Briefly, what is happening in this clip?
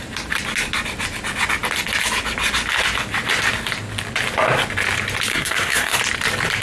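Wrapper of a tall bag of pizza-flavoured chips crinkling and tearing as it is picked and pulled open by hand, in many irregular crackles.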